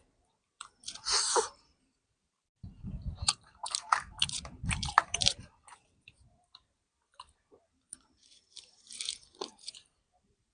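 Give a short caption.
A person chewing crispy fried food with their mouth close to the microphone, a wet crunching that comes in several bouts with short silent pauses between.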